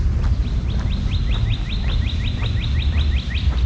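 A songbird singing a rapid run of short rising whistled notes, about six a second, starting just under a second in and stopping shortly before the end.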